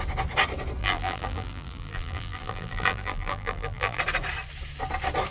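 Metal spatula scraping and clicking against a nonstick frying pan as it works under a hash brown omelet to loosen it for flipping: faint, irregular scrapes and taps.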